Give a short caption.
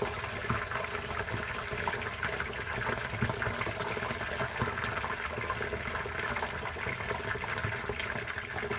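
Hot cooking oil sizzling as a whole pre-steamed pork hock is dropped in to fry.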